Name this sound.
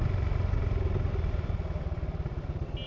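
motorcycle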